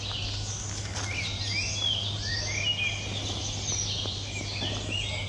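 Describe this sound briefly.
Woodland songbirds singing and calling together, a dense chorus of short chirps and trills that never stops, over a low steady hum.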